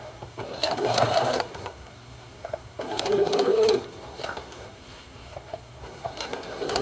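Brother electric sewing machine edge stitching in three short runs of about a second each, stopping between them while the fabric is guided around a curve.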